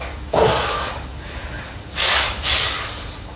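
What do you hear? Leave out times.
A kettlebell lifter's hard breathing during a set of double half-snatches.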